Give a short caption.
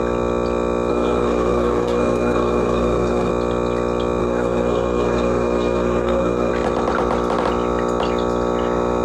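Steady hum of aquarium equipment.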